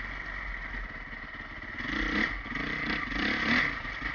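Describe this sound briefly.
A vehicle engine on the move, revving up in a series of short rising pulls.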